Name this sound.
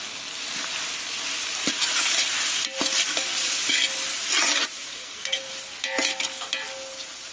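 stirring pot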